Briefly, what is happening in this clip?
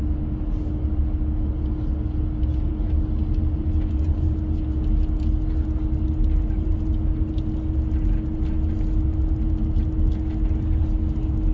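Cabin noise of a moving vehicle at steady speed: a continuous low rumble with a constant droning hum that creeps slightly up in pitch, and a few faint ticks and rattles.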